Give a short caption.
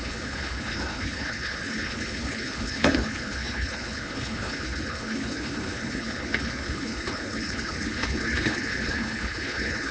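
Pot of water heating on the stove toward the boil: a steady hiss of forming bubbles.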